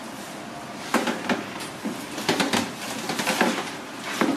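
A metal tray clattering and knocking against a stainless-steel counter as it is carried and set down: a string of sharp knocks starting about a second in and running for some three seconds.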